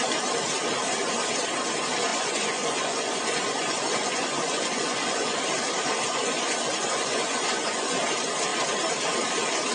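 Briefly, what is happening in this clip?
Heavy rain falling on a zinc sheet roof: a dense, even patter that holds steady throughout.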